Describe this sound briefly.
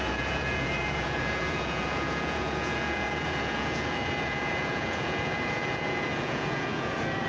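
Inside a BKM-32100D trolleybus under way.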